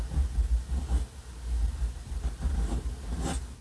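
Noodler's Ahab fountain pen's untipped flex nib scratching faintly across paper in short, irregular strokes while writing script, over a steady low rumble.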